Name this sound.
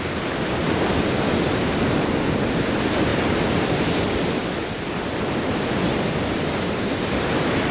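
ocean surf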